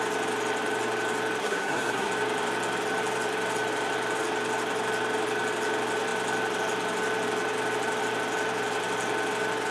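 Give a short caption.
Steady whirr and clatter of a film projector's motor and mechanism running, with a constant hum and hiss and no other sound.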